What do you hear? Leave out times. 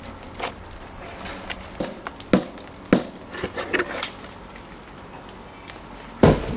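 A few sharp wooden knocks and clunks.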